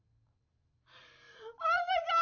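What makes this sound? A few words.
woman squealing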